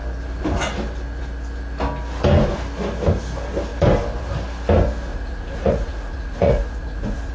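A series of hard knocks and clunks as objects are handled and set down, about one a second from roughly two seconds in, over a faint steady hum.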